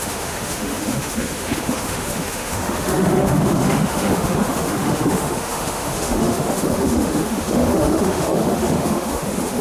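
Steady heavy rain with rolling thunder. The rumble swells up about three seconds in and again from about six seconds.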